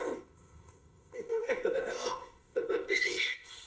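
A baby laughing in two high-pitched bursts of giggles, the first starting a little over a second in and the second about a second later, with a fainter giggle near the end.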